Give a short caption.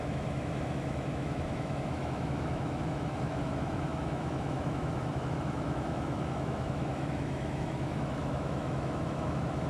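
Claas Dominator 68 combine harvester's diesel engine running steadily while its unloading auger empties the grain tank into a trailer.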